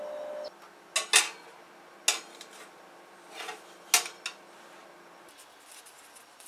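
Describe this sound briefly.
Paper-cup mold crinkling and tearing as it is peeled off a baked cupcake, in scattered short bursts.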